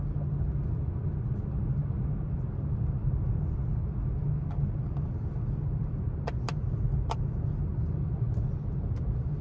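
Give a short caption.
Steady low rumble of a car's engine and tyres, heard from inside the cabin while driving on a wet road. A few short, sharp clicks come scattered through it.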